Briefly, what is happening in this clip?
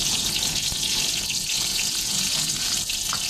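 Gyoza frying in hot oil in a non-stick pan: a steady sizzle with small crackles and pops.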